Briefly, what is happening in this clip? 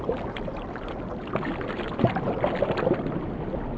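Underwater water sounds: a steady wash of moving water with scattered faint ticks and a few short bubbling gurgles.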